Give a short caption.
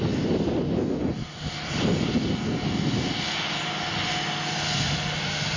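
Heavy diesel engine of a rail-delivery train running steadily as the train moves slowly along the track, with a steady low hum.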